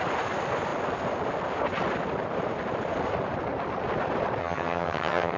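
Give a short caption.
Strong wind blowing across open water and buffeting the microphone, mixed with the rush of waves breaking on a stony shore. Loud and steady throughout, with no letup.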